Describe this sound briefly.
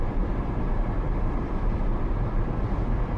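Alfa Romeo 156 cruising at a steady speed, heard from inside the cabin: a constant mix of engine hum, tyre rumble and wind noise with no change in pace.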